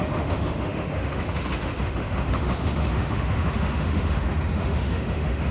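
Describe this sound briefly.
Norfolk Southern freight train passing at speed.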